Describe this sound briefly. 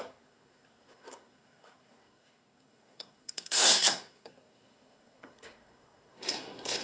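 Metal bar clamps being handled, slid along their bars and tightened: scattered clicks and knocks.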